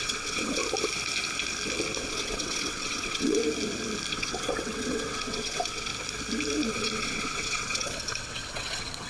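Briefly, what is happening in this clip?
Underwater sound picked up through a camera housing: a continuous muffled rush of moving water with scattered low knocks and sloshes, over a steady whine of several high tones that holds the whole time.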